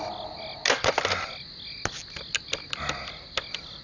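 Landline telephone being handled and dialled: a sharp click about a second in as the receiver is lifted, a few quick clicks after it, then scattered lighter ticks of keys being pressed, over a faint steady high hum.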